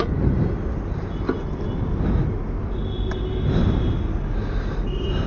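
Steady low rumble of nearby traffic, with a sharp click about a quarter second in as the motorcycle's fuel-tank filler cap is snapped shut.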